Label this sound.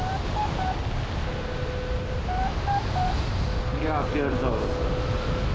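wind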